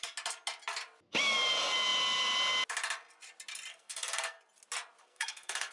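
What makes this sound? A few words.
drill and hammer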